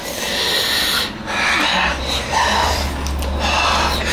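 People breathing hard and hissing air in and out through open mouths, a string of short breaths, from the burn of an extremely hot chili chip.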